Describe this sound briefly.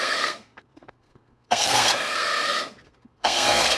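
Delta miter saw crosscutting wooden boards, about a dozen cuts one after another.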